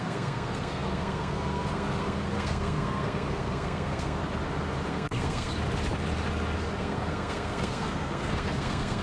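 A moving bus heard from inside its cabin: a steady low engine drone and tyre hiss on a wet road, with light rattles and clicks scattered through.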